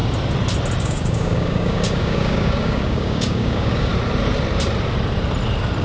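Piaggio MP3 500's single-cylinder scooter engine idling while stopped, with motorbikes and cars passing on the road. A faint click sounds about every second and a half.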